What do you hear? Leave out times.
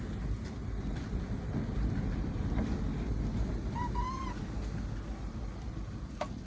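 Car creeping along a rough dirt track, heard from inside the cabin: a steady low engine and road rumble whose note slowly rises and falls with speed, with a few short high chirps scattered through it.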